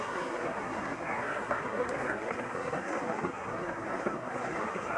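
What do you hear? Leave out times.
Steady rush of wind on the microphone of a moving bicycle, with city street traffic running underneath.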